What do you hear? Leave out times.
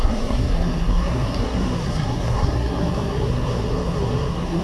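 Cat 316E excavator's diesel engine and hydraulics running under load, heard from inside the closed cab.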